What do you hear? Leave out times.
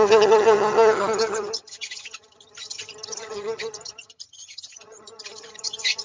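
Housefly buzzing.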